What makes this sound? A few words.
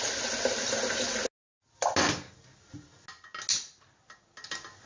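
water tap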